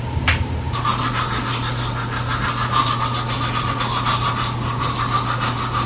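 A click, then an electric toothbrush starts about half a second in and buzzes steadily while brushing teeth.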